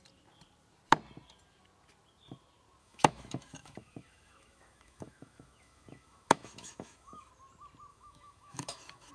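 Cleaver chopping on a wooden cutting board: three sharp, loud chops a couple of seconds apart, with lighter knocks between them. About two-thirds of the way in, a quick run of short high chirps.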